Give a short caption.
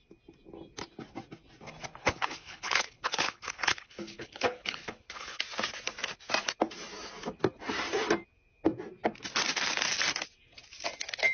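Hands handling and setting down small household items on a tabletop: a run of taps, clicks and knocks, with stretches of rustling.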